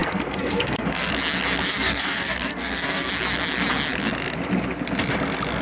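Fishing reel on a trolling rod clicking rapidly as a hooked muskie is fought. About half a second in this turns to a steady high buzz lasting about three and a half seconds, the drag giving line as the fish pulls, before brief clicking returns. A steady low engine hum runs underneath.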